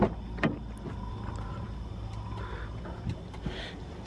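Car engine idling with a low steady hum. Two short knocks come about a quarter and two-thirds of a second in, with a few light ticks.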